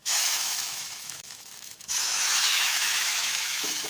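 Appam batter sizzling as it is poured onto a hot appam pan. The sizzle starts suddenly about a quarter second in, fades, then starts again just after two seconds and slowly dies down.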